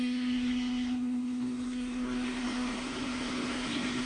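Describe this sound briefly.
Hot air rework station blowing with a steady hiss over a steady electrical hum, as it heats the edge bonding around the SMC chip to soften it for removal.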